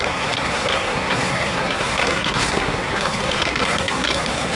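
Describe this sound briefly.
Electric wheelchair rolling along a hard corridor floor.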